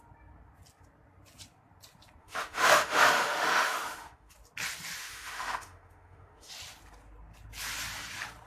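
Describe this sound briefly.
Scraping and rustling of fallen leaves and small fruits being pushed across a concrete floor into a long-handled dustpan, in irregular bursts.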